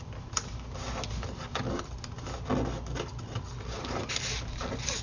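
Paper rustling and creasing under fingertips as a sheet is folded and pressed flat: faint, scattered soft crinkles and small clicks.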